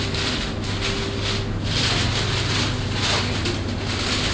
audresseles, boulangerie
morgens, in der örtlichen bäckerei, stimmen, hintergrundsmusik und die brotmaschine
fieldrecordings international:
social ambiences, topographic fieldrecordings
marktplatz, boulangerie